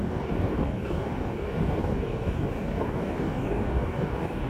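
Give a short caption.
Wind rushing over the microphone and road noise from a vehicle moving along an asphalt road, steady throughout.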